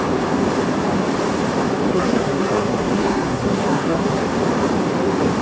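Bow wave of a Hurtigruten coastal ship rushing and splashing steadily against the hull as it moves through the water, with wind buffeting the microphone.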